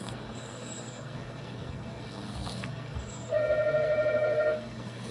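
Sleeping cat snoring: faint wheezy whistles on its breaths, and about three and a half seconds in one loud buzzing snore lasting about a second.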